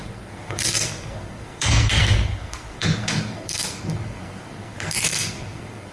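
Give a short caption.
Click-type torque wrench ratcheting on the engine's side-cover bolts.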